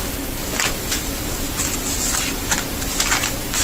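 Oracle cards being drawn from a fanned deck and laid down on a cloth-covered table: several faint, soft clicks and slides of card against card, irregularly spaced.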